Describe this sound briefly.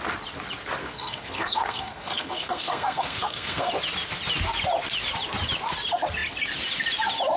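Chicks peeping, a rapid stream of short, falling high chirps.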